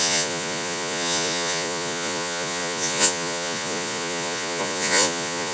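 Chisel nib of a TouchFive alcohol marker scratching across paper in short strokes, followed by sharp plastic clicks as the marker is handled: one about two and a half seconds in and a louder cluster about four and a half seconds in.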